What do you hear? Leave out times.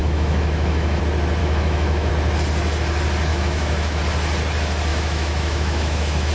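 Large band sawmill running with a steady low hum while its blade cuts lengthwise through a slab of gayam wood.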